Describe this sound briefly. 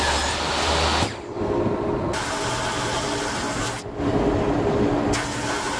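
Woodworking power tools working a teak end-grain cutting board in turn, each a steady machine noise that changes abruptly from one to the next.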